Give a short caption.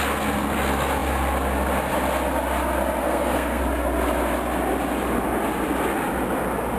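C-130 Hercules' four turboprop engines at takeoff power as the aircraft rolls, lifts off and climbs out.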